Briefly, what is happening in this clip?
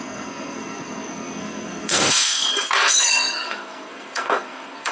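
Fire-extinguisher-tank, solenoid-valve air cannon firing a .410 cast lead slug.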